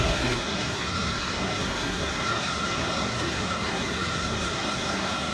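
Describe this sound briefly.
Electric winch motor running steadily under load, winding in the cable that raises a hinged Rohn 25 antenna tower.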